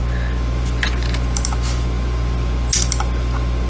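A handful of scattered computer keyboard keystrokes, the sharpest about three seconds in, over a steady low hum.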